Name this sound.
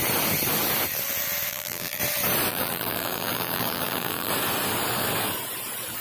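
angle grinder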